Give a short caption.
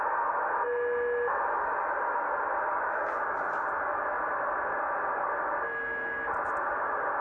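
Amateur satellite receiver audio in USB mode.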